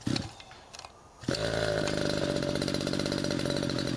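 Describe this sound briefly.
Small two-stroke gas engine of a Century Predator Gasser RC helicopter being pull-started on choke: two short pulls.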